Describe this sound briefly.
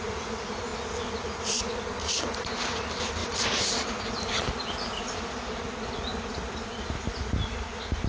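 A honeybee colony swarming: thousands of bees in flight make a steady, dense buzzing hum as the colony leaves the hive.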